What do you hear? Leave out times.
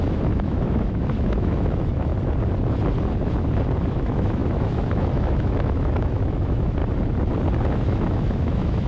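Steady low rumble of wind buffeting the action camera's microphone, mixed with the road noise of a moving vehicle.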